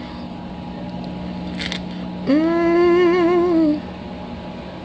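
A woman humming with her mouth full while chewing a spring roll: one held note about a second and a half long, its pitch wavering slightly, about halfway through.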